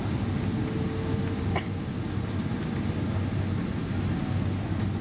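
Steady cabin noise of a Boeing 777-200ER in flight, engine drone and airflow heard from inside the passenger cabin, with a low hum running through it. A single sharp click comes a little under two seconds in.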